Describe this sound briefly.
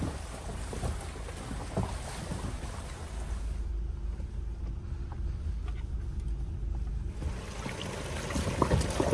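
Hyundai Santa Fe SUV driving through a shallow, stony stream: water splashing and churning around the tyres, with stones knocking under them, over a low vehicle rumble.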